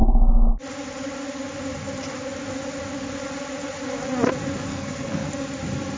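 Many leafcutter bees buzzing steadily in several pitches, with one bee passing close to the microphone for a brief louder buzz about four and a half seconds in. Under a second in, a loud muffled low hum cuts off abruptly before the buzzing.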